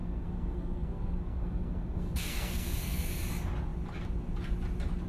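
A stopped 115-series electric train hums steadily at the platform. A little over one and a half seconds in, compressed air hisses loudly out of its pneumatic system for about a second, followed by a few shorter, fainter hisses.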